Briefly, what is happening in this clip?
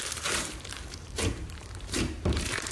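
Fluffy purple slime being stretched, folded and pressed by hand, giving off irregular crackling and sticky popping sounds as its air pockets burst.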